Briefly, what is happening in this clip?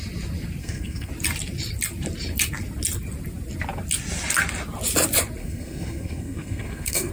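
Close-miked wet chewing and mouth clicks from eating rice and tomato stew by hand, many short sharp clicks scattered irregularly over a steady low hum.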